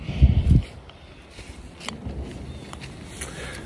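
Footsteps on dry leaf litter and twigs, a scattered series of soft steps and snaps. About half a second in, a short, loud low rumble on the phone's microphone.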